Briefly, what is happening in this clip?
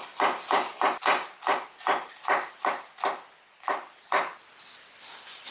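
Chef's knife chopping food on a wooden cutting board: separate sharp knocks of the blade striking the board, irregularly spaced.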